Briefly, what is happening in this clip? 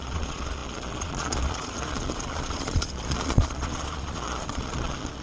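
Mountain bike riding fast downhill on a rough gravel trail, heard close up: a continuous rush of wind and tyre noise, with the bike clattering and knocking over stones and bumps all the way through.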